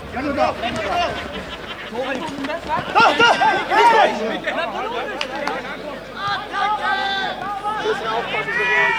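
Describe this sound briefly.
Men's voices shouting and calling across the pitch, several overlapping, with scattered background talk. A few sharp knocks stand out among them.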